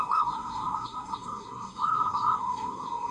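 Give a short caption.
Zebra dove (perkutut) cooing.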